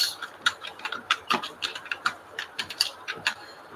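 Computer keyboard being typed on: a brief hiss at the start, then an uneven run of light key clicks, about four a second, stopping shortly before the end.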